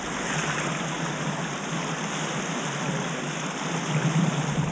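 Steady rush of wind and water from an Alerion sailboat under way upwind, heard from a camera at the top of the mast.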